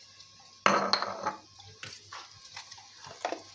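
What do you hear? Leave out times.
Scattered clinks and knocks of glass dessert bowls on a tiled counter.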